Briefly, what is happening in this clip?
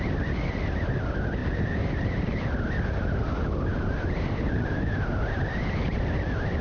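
Motorcycle riding at road speed: a steady rush of wind and road noise with a whining engine note that rises and falls with the throttle.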